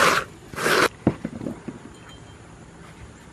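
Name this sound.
mortar smoothing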